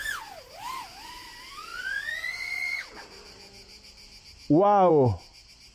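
Axisflying Manta 3.6-inch 6S FPV quadcopter's motors and propellers whining. The pitch dips, then climbs steadily for about two seconds as the throttle is pushed, and drops away sharply about three seconds in when the throttle is cut.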